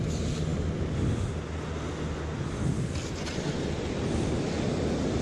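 Wind buffeting the microphone over the rush of ocean surf: a steady, even noise with a low hum underneath and a few faint scratchy sounds.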